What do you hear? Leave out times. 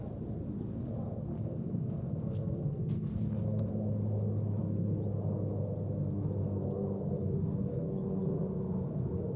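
A motor or engine running steadily, a low even hum with no change in speed.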